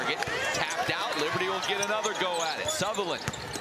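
Arena sound of a basketball game: a basketball bouncing on the hardwood court several times, over a steady mix of player and crowd voices.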